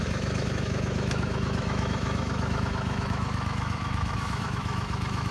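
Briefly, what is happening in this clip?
1981 Honda PA50 moped's small two-stroke single-cylinder engine idling steadily, nice and quiet after its restoration.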